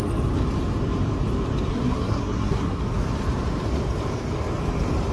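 Steady road and wind noise inside an Opel Vectra's cabin at highway speed, with the right-side window slightly open; no droning hum.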